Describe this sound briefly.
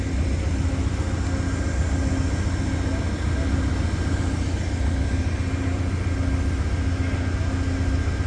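Norfolk Southern freight train rolling past, a steady low rumble of railcars with an even rhythmic pulse.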